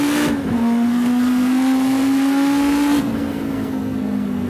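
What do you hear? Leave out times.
Race car engine heard from inside the cabin, its pitch climbing and falling repeatedly with sharp dips as the driver shifts and lifts off the throttle, over long stretches of tyre and wind hiss.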